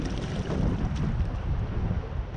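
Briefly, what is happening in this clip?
Wind rumbling on the microphone over choppy water lapping at a small boat, with scattered sharp knocks and splashes while a bass is fought and netted.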